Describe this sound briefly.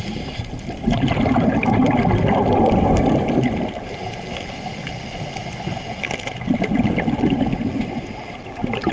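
Scuba diver breathing through a regulator underwater.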